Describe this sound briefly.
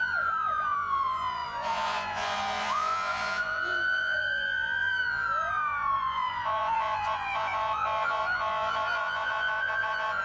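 Several fire truck sirens sounding at once.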